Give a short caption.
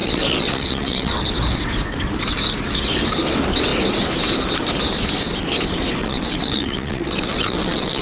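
Outdoor ambience: a steady high-pitched chirping of insects, fading and returning in stretches, over a low rumble of wind.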